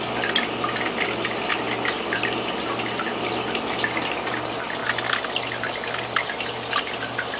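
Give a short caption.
Aquarium water trickling and dripping steadily, with many small irregular splashes, over a faint low hum that pulses evenly.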